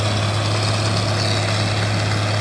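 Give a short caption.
Steady machine noise with a strong low hum that holds constant throughout, unchanging in pitch and level.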